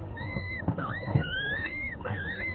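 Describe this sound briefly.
Little owls calling inside a nest box.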